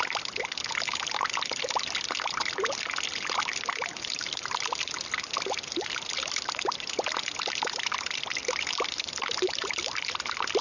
rain on roof and trees - water butt during rain
stafsäter recordings.
recorded july, 2008.
sweden